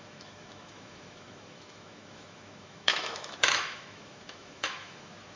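Small hard clicks and clinks of a Holden Commodore key fob's circuit board and plastic parts being handled and set down on a wooden table. There are three sharp clicks, about two and a half, three and four and a half seconds in, and the first two trail off in a brief rattle.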